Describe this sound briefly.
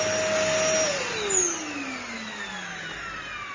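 A cordless drill-driver drives screws into the vacuum cleaner's housing in a dozen or so short bursts.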